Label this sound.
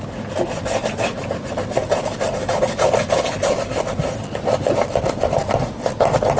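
toothbrush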